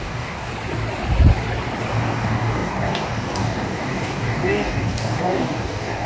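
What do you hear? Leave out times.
Steady, faint rush of a shallow woodland creek running over rocks.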